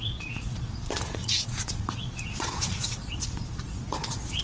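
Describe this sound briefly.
Tennis balls struck by racquets in a warm-up rally.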